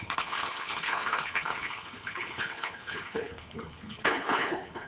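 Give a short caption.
A steel spoon scrapes and clinks against a steel plate and a small steel pan as pounded garlic-chili powder is tipped into hot tempering oil.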